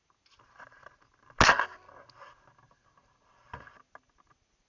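A single shotgun shot about one and a half seconds in, picked up by a camera mounted on the barrel itself, its report dying away over half a second. A fainter sharp knock follows near the end.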